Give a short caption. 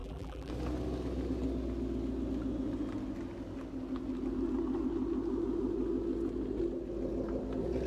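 2016 Ford Mustang with a Corsa Extreme exhaust.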